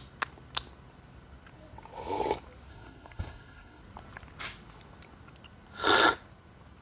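A person slurping coffee to taste it: a slurp about two seconds in and a louder one about six seconds in, sipped straight from a small glass cup. A few light clinks of a spoon on glass come near the start.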